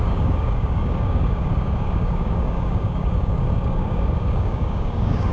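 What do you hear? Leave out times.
A 97cc motorbike running at a steady speed, its small engine holding one even hum over a dense low rumble of riding noise.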